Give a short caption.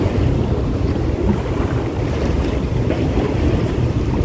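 Steady low rumble of wind buffeting the microphone, over the wash of sea water at a waterfront.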